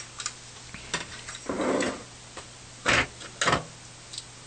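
A Commodore 64 motherboard being turned over and set down on a wooden workbench: light clicks, then two sharp knocks about half a second apart as the board lands.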